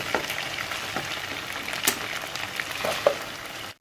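Pieces of goat meat sizzling in hot oil in a nonstick frying pan, with a wooden spatula stirring them and scattered small scrapes and pops. The sizzle breaks off briefly near the end.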